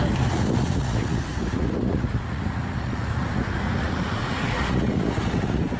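Road traffic passing close by: a pickup truck's engine hum fades about a second in, followed by the steady engine and tyre noise of passing cars.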